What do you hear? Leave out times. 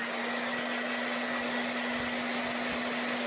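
A small electric appliance motor clicks on and spins up.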